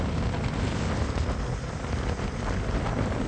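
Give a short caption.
Steady wind rushing over the microphone of a motorcycle riding at speed, with engine and road noise beneath.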